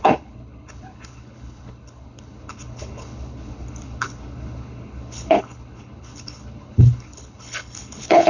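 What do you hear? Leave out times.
Slime being poked, pressed and squeezed by hand, giving irregular sharp clicks and pops over a faint steady low hum.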